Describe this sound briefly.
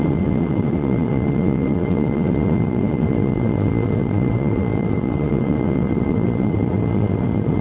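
Cabin noise inside a BAe Jetstream twin-turboprop airliner in flight: the steady drone of its Garrett TPE331 engines and propellers, with a constant high whine over it.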